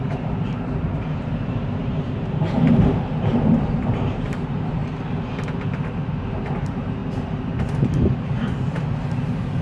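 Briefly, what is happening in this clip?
Steady low rumble heard from inside a Siemens Inspiro electric metro train on the MRT Sungai Buloh-Kajang Line, wheels running on the rails.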